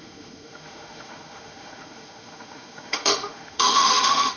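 Beef and potato curry boiling in a covered karahi, a steady low bubbling. A little after three seconds in, the aluminium lid is lifted off, with two short, loud noises.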